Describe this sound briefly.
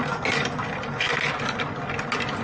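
Marbles rolling through a plastic building-block marble run: a continuous rolling rumble along the tracks and funnels, broken by frequent irregular clicks and knocks as the balls drop and strike the plastic pieces.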